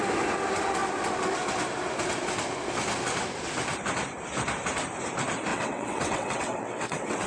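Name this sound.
freight train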